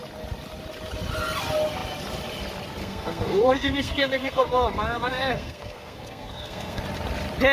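Steady low rumble of wind buffeting the microphone and tyre noise on a wet road, heard from inside a moving open-sided three-wheeler rickshaw in the rain. A person's voice comes in about halfway through and again at the very end.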